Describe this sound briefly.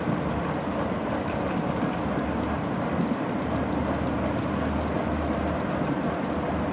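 Airbus H145 helicopter on the ground with its five-bladed main rotor turning slowly: a steady turbine whine over a constant rushing noise.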